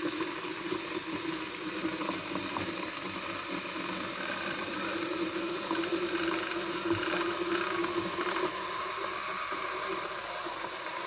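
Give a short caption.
Glass electric kettle heating ice-cold water from melted ice.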